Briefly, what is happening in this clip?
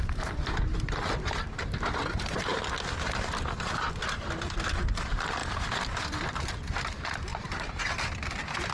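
Aluminium foil being folded and pressed by hand, crinkling and crackling without pause.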